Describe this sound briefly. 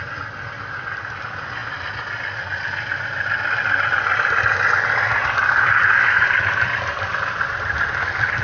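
Model diesel locomotive running on the layout, its sound decoder playing a diesel engine sound through a bass reflex speaker, with the rumble of wheels on the track.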